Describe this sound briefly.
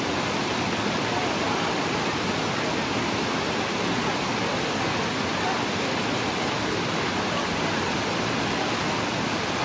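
Low river waterfall: water pouring over a rock ledge and rushing through the pool below in a steady, unbroken rush.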